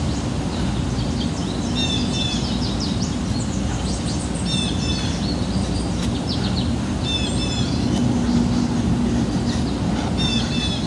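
A songbird singing the same short phrase of quick high notes about every three seconds, over a steady low hum.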